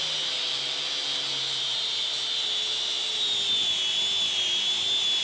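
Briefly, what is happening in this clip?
Angle grinder with a thin cutting disc starting up and cutting into the Barronium-armoured bar of a Litelok X1 Moto D-lock. The motor's pitch drops under load and a high screech rises as the disc bites into the grinder-resistant armour.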